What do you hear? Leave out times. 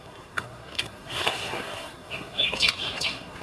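Close-up eating sounds: chewing and lip-smacking as a man eats rice and pork trotter with his fingers, with many short wet clicks and smacks. A faint steady hum runs underneath.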